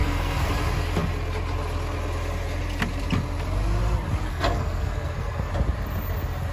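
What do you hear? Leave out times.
Side-loading garbage truck's diesel engine running steadily while its hydraulic side arm grips, lifts and lowers wheelie bins, with several sharp clunks of the bins and arm.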